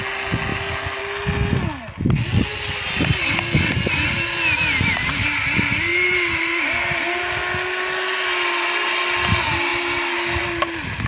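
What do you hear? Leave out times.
Electric motors of a Huina radio-controlled model excavator whining steadily as it digs and swings. The pitch dips and slides again and again as the boom, arm and bucket move under load.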